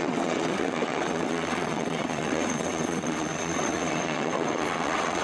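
Eurocopter Tiger twin-turboshaft attack helicopter flying low past: a fast chop of rotor blades over a dense engine rumble, with a steady high turbine whine that is loudest about two and a half to three and a half seconds in.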